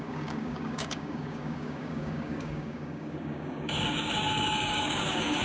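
Cordless drill-driver running with a steady whine for about two seconds, driving a screw into the lock's mounting plate, then a sharp click as it stops near the end.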